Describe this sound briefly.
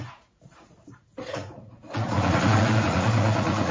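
Husqvarna Viking Designer I sewing machine stitching a Velcro strip onto fabric in stop-start bursts.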